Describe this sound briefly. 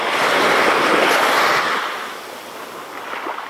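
Small sea waves washing up onto a sandy beach.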